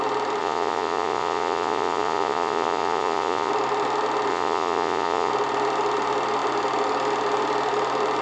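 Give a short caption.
8mm film projector running: a steady, even mechanical whir that does not change.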